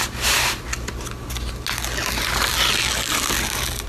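Crinkling and rustling of a diamond painting canvas and its cover sheet being handled and flattened, with a sharp click near two seconds in.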